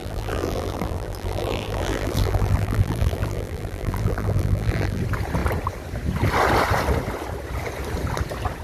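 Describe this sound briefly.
Wind rumbling on the microphone with water washing and lapping at the shore.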